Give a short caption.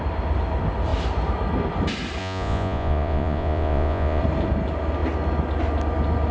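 Class 67 diesel locomotive running as it draws its coaches slowly in and passes close, its engine hum growing steadily louder.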